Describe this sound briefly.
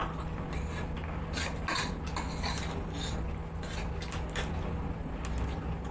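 Steel spoons clinking and scraping against stainless steel plates in a scatter of short, irregular clicks.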